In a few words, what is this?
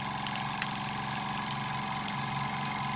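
toy steam engine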